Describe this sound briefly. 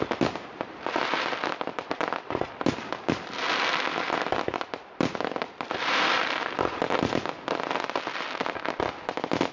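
Aerial firework shells bursting in quick succession: sharp bangs over a continuous crackle.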